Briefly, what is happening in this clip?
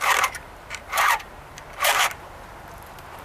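Chainsaw file rasping across a chain cutter in single forward strokes, sharpening the tooth.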